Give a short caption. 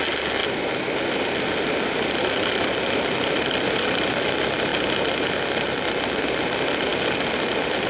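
Buell 1125R's V-twin engine running under way with heavy wind rush on the mounted camera.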